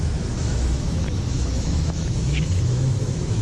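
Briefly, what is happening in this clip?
Wind buffeting the camera microphone outdoors: a loud, uneven low rumble.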